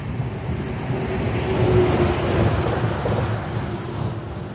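A road vehicle passing: a rushing tyre-and-engine noise that swells to its loudest about two seconds in and then fades, over low wind rumble on the microphone.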